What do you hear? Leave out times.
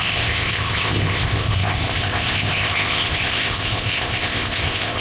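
Cornstarch-coated red snapper head pieces shallow-frying in hot oil in a non-stick wok: a steady sizzle with scattered crackles and a few sharper pops as the pieces are turned with wooden chopsticks. A low steady hum runs underneath.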